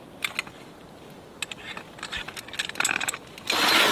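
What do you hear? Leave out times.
Heavy tent fabric rustling and scraping as a Savotta Hawu 4 hot tent is unrolled and handled by hand, with scattered clicks and knocks from the tent pole.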